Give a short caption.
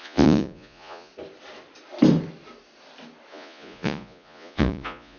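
Irregular knocks, bumps and scrapes of heavy things being handled and shifted.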